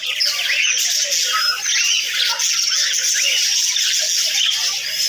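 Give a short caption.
A flock of small fancy parrots in an aviary chattering, with many short chirps and squawks overlapping without a break.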